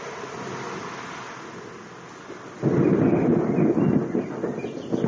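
Thunder rumbling low and slowly dying away, then a sudden loud crackling peal of thunder about three seconds in that keeps on rumbling.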